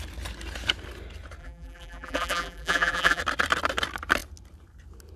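Small cardboard box of Weco Knatterfritze crackers being tipped and shaken, the little paper tubes dropping onto asphalt with light rustling and clicking. The rustling and clicking is densest around the middle.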